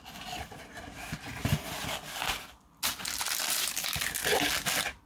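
Soft rustling of cloth and cardboard being handled, then, after a brief gap about three seconds in, louder crinkling of tissue paper being unwrapped by hand.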